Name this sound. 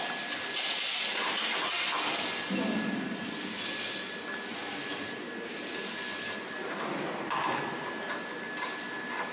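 metal knocking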